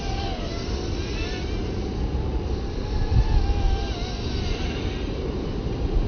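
Micro FPV race quadcopter's motors whining in flight, their pitch gliding up and down as the throttle changes, over a steady low rumble.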